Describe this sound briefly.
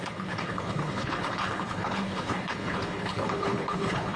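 Techsew leather sewing machine stitching through shoe-upper leather: quick, fairly even clicks of the needle and feed over a steady low motor hum.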